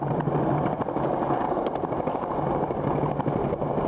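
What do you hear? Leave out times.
Skateboard wheels rolling over rough pavement and asphalt, a continuous gritty rumble.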